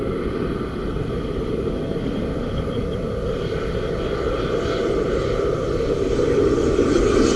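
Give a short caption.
Airbus A220-100 jet with Pratt & Whitney PW1500G geared turbofans on landing approach: a rumble growing steadily louder as the jet nears.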